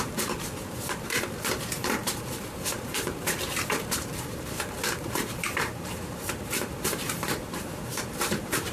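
A deck of tarot cards being shuffled overhand, packets lifted off and dropped from one hand onto the other: a run of light, irregular card slaps and flicks, several a second.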